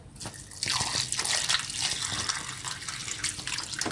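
Freshly boiled water poured from an electric kettle into a plastic bowl of dry instant noodles. The pouring starts about half a second in and eases off near the end.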